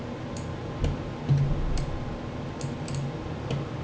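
A few faint, scattered computer mouse clicks over low room noise.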